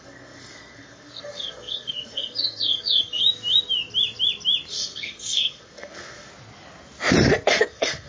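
Trinidad bullfinch singing a fast phrase of about a dozen slurred notes, roughly four a second, for several seconds. Near the end, two bouts of loud coughing from a person drown it out.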